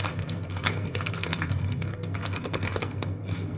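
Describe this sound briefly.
Crinkling and rustling of a packet of Shan Bombay Biryani masala as it is handled and shaken over a pot, a rapid, irregular run of small crackles with a few brief lulls.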